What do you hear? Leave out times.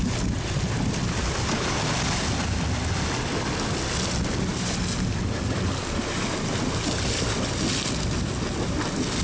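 Wind buffeting the microphone and sea water rushing along a fishing boat's hull, over the low steady hum of the boat's engine.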